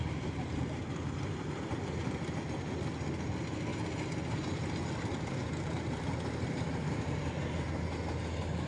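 Kubota DC-105X rice combine harvester running steadily while cutting and threshing, a constant engine hum under a dense machinery clatter, growing a little louder as it comes closer.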